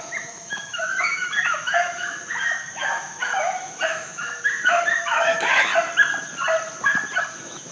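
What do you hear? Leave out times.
A pack of rabbit hounds giving mouth while running a rabbit's trail.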